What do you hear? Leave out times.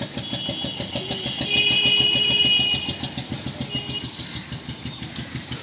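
A small engine running steadily with a rapid, even beat.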